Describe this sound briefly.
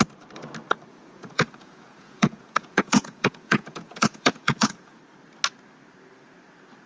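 Typing on a computer keyboard: sharp keystrokes in irregular runs, with short pauses between words.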